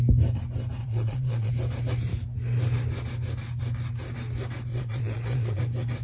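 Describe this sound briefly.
Graphite pencil scratching on paper in stretches of strokes as the outline is gone over to darken it, with brief pauses when the pencil lifts. A steady low hum runs underneath.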